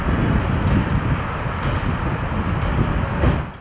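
Outdoor street ambience: a steady low rumble of traffic with wind buffeting the microphone, fading out just before the end.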